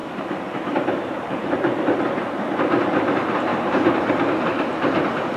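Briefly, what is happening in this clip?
Tobu 634-type SkyTree Train, an electric multiple unit, running past with its wheels clattering over the rail joints in a quick rhythm.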